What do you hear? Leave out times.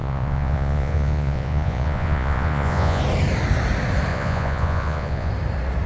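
A vehicle passing by.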